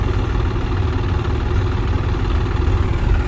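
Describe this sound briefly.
John Deere 5039D tractor's three-cylinder diesel engine running steadily as it pulls a loaded sand trolley through shallow river water.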